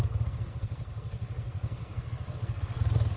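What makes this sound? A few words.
vehicle engine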